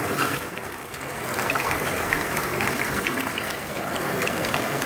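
LEGO Great Ball Contraption modules running: motorised plastic lifts and gears clattering steadily, with many small clicks of plastic balls being moved along.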